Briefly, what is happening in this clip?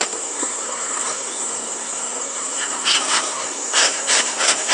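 Honey bees buzzing as a colony crowds the entrance of a wooden hive box and walks in, over a steady high-pitched whine.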